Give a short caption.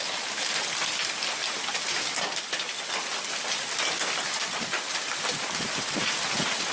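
Hail falling hard, the stones not quite golf-ball sized: a dense patter of impacts with sharper single knocks among them.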